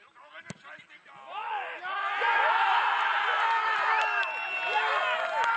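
A football kicked with a sharp thud about half a second in, then many voices of players and spectators shouting and cheering loudly as a goal goes in.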